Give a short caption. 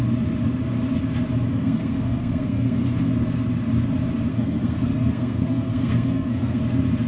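Steady low rumble of room noise with faint scuffs and taps of sneakers stepping on carpet through a rock step and triple steps.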